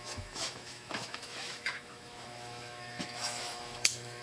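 Small electric hair clipper running with a steady buzz from about halfway in, after a couple of seconds of handling clicks and rustles. A single sharp click, the loudest sound, comes near the end.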